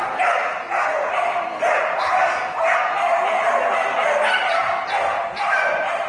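A dog barking over and over, about two loud barks a second.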